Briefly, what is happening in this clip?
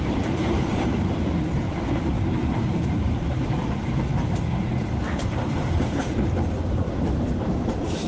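Kereta Api Indonesia passenger train running along the track, heard from inside the carriage: a steady low rumble with scattered clicks of the wheels over rail joints.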